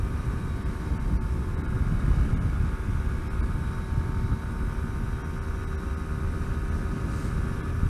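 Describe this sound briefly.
Yamaha RD125LC YPVS's single-cylinder two-stroke engine running at steady revs on the move.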